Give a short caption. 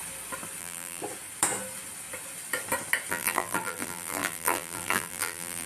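Tomato and green chilli masala sizzling in oil in a kadhai, a steady hiss.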